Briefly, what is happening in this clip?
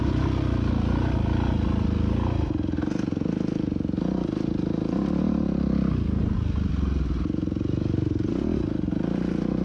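Dirt bike engine running continuously during off-road racing, its pitch rising and falling as the throttle opens and closes. A few short knocks and clatters in the later part.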